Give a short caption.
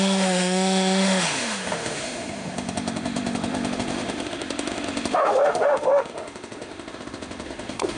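Echo CS-590 Timber Wolf two-stroke chainsaw running while cutting the tops off wooden fence posts.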